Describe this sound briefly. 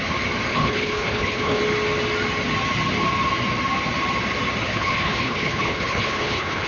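A steady, even rushing noise with a few faint held tones running through it, the hum of something running without a break. It has no rhythm or clicks.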